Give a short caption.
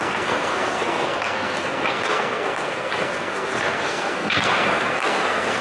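Ice hockey game sound in an arena: a steady wash of skating and crowd noise with scattered sharp clacks of sticks and puck.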